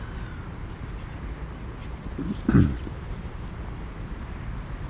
Ascolto il tuo cuore, città. I listen to your heart, city, Chapter CLXXXIV - Valentino Park winter soundwalk in the time of COVID19": soundwalk, first recording of 2022.
"Valentino Park winter soundwalk in the time of COVID19": soundwalk, first recording of 2022.
Chapter CLXXXIV of Ascolto il tuo cuore, città. I listen to your heart, city
Sunday, January 9th, 2022. San Salvario district Turin, from Valentino park to home
Start at 5:26 p.m. end at 5:49 p.m. duration of recording 23’09”
The entire path is associated with a synchronized GPS track recorded in the (kmz, kml, gpx) files downloadable here: